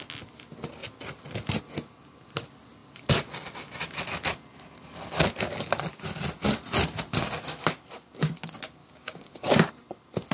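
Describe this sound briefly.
Cardboard box being handled and opened.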